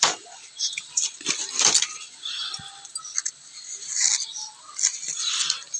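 Gourd vines and leaves rustling as a hand brushes through them on a bamboo trellis, with scattered light clicks and two sharper clicks, about a third of half a second in and about one and a half seconds in.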